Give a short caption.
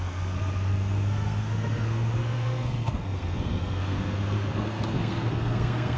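Motorcycle engine running under way, with wind and tyre noise on a helmet-mounted camera. A faint whine climbs slowly in pitch several times as the bike gathers speed.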